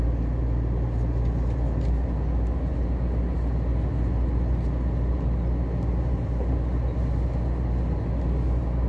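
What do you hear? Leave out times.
Steady low rumble of a car driving along a road, heard from the moving vehicle: engine and tyre noise, with no pauses or sudden sounds.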